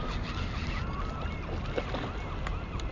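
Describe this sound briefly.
River current gurgling and rushing, with wind rumbling on the microphone.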